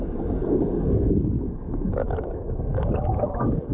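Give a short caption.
Underwater noise picked up by a submerged GoPro.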